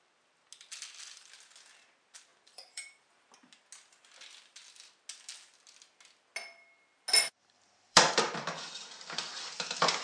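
Sesame seeds scattered from a spoon patter onto a parchment-lined baking tray, with light clicks of the spoon. About eight seconds in, a loud metal scraping and clattering begins as the baking tray is slid into the oven.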